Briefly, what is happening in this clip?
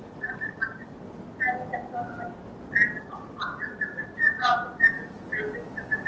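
A scattered series of short, high whistle-like chirps, some gliding in pitch, over a faint steady hiss.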